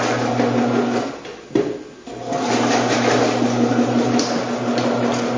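Omcan HLC 300 commercial vegetable cutter running with its blades cutting vegetables: a steady motor hum with dense clattering. It stops for about a second, with one click in the break, then runs again.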